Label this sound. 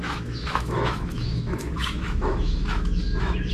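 dog brush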